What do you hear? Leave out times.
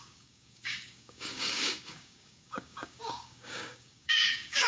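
A baby laughing in several short bursts.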